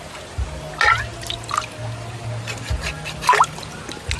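Stream water splashing and plopping as a plucked duck carcass is dunked and swished by hand, with two louder splashes about a second in and about three and a half seconds in, and a few lighter plops between.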